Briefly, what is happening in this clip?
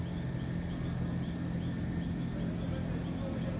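Night chorus of crickets.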